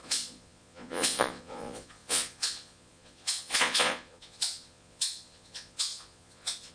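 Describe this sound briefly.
PVC pipe cutter chopping through 3/4-inch PVC pipe: a run of sharp clicks and snaps at uneven spacing, well over a dozen, as the handles are squeezed and the blade cuts off short sections.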